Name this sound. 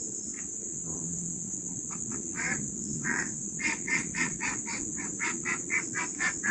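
animal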